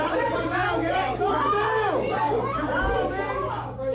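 A group of people talking over one another: overlapping chatter with no single voice standing out.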